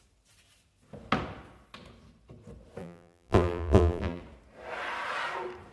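Wooden board panels being handled on a workbench: a few knocks and thuds, the two loudest close together a little past the middle, then a scraping rustle as a panel slides across the bench and is lifted.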